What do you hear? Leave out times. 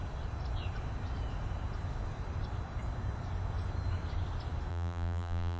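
Steady outdoor low rumble with faint, short bird chirps scattered over it at irregular intervals.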